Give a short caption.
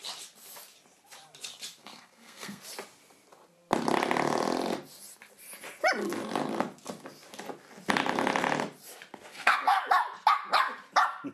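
Shih Tzu puppy growling and barking at a spring door stop.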